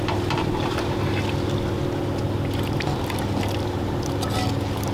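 A boat engine running steadily with a low, even hum, under light scrapes and taps of a wooden spoon pushing tomato sauce out of a cast-iron skillet.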